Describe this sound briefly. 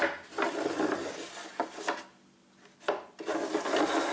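A clear plastic drawer organizer tray being slid and pushed about in a lined wooden kitchen drawer. It comes as several bursts of scraping and rubbing with a few sharp knocks.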